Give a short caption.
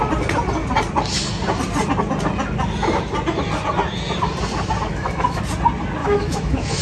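Domestic hens and roosters clucking as they are shooed toward their coops.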